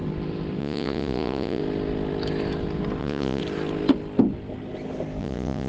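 Electric trolling motor running steadily on spot lock to hold the boat against the wind, a steady hum. Two sharp knocks about three and a half seconds in, and another near the end.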